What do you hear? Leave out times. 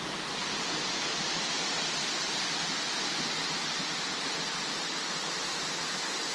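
Waterfall pouring down a rock cliff close by: a steady, unbroken rush of falling water.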